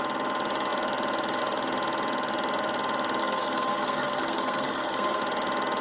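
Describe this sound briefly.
Steady mechanical whir of a film projector running, with a constant thin whine near 1 kHz over an even hiss that does not change at all.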